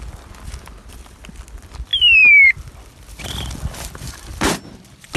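Three shotgun shots in quick succession in the second half, fired at a flushed quail. Before them comes one sharp falling whistle lasting about half a second.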